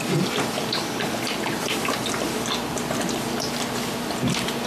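A person chugging carbonated soda from a bottle: faint repeated gulping and swallowing with small wet mouth clicks, and two heavier gulps, one about half a second in and one near the end.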